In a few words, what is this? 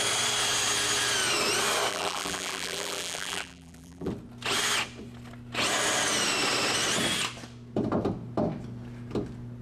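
drill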